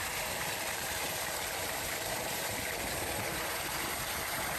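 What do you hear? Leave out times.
Pumped liquid gushing from a hose outlet into a plastic spray tank through a fine filter sock.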